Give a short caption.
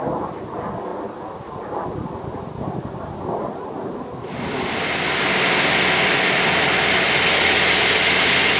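A Jet Provost's Viper turbojet rumbling as it flies past at a distance.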